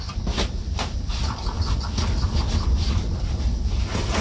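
Small ice-fishing reel being cranked to bring in a fish, with faint scratchy ticking and a few sharper clicks over a low steady rumble.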